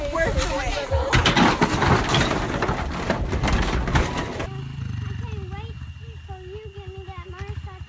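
Crash and clatter of a giant Connect Four yard game toppling, with plastic discs and wooden blocks knocking together, amid voices. After a sudden cut about two-thirds of the way through, a dirt bike engine idles with a low steady pulse.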